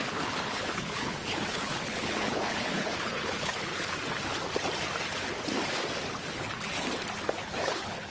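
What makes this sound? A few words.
wind and water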